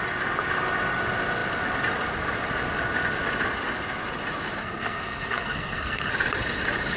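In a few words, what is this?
tractor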